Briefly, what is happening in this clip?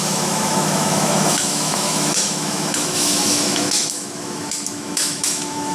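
Automatic car wash heard from inside the car.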